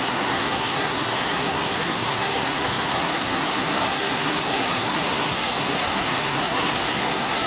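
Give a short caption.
Several waterfalls pouring over rock cascades into pools: a steady, unbroken rush of falling water.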